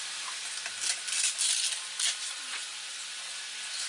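Hands rubbing and brushing across the sandpaper disc of a stationary disc sander, with the motor stopped: a handful of short scratchy strokes in quick succession.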